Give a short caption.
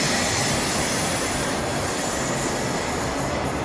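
Electric passenger train running on the rails with a steady rumble.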